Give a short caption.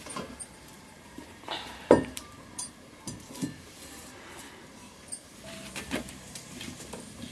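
Metal cookware knocking and clinking as steel plate lids and pans are handled and set down on a mud stove. There are scattered knocks.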